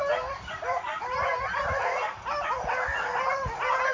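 A pack of beagles baying on a rabbit's trail, several hound voices overlapping in a steady, unbroken chorus.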